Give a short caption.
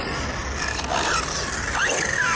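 Small electric RC cars driving on wet asphalt: tyres hissing on the wet surface and electric motors whining.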